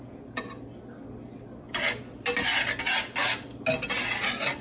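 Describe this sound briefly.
Wire whisk scraping quickly around a cast-iron skillet, stirring thin chocolate gravy as it heats.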